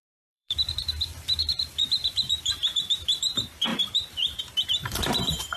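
Baby chicks peeping: a rapid string of short, high chirps, several a second, starting about a second in, with a single thump about five seconds in.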